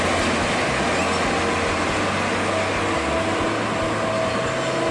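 DB Class 111 electric locomotive and its n-coaches running through the station: a steady, loud rail rumble with a low hum, and a faint held tone coming in about halfway through.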